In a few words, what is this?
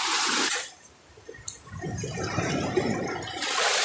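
water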